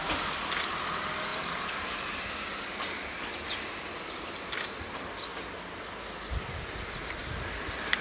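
Steady hiss of steam venting from a standing C12 steam tank locomotive, with scattered small clicks and wind buffeting the microphone a few times in the second half.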